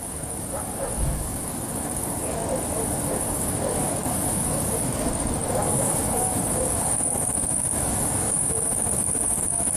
Sound effects > Animals
1st of July 2025 evening sounds, crickets distant dogs recorded by SONY ICD-UX512 stereo dictaphone.